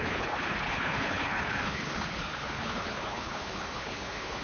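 Street traffic: a car passing on the road, its tyre and engine noise swelling about a second in and easing off into a steady hum of traffic.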